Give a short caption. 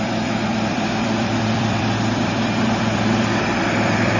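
Diesel engines of heavy trucks loaded with oil palm fruit bunches running as they drive slowly toward the listener on a gravel road, growing steadily louder.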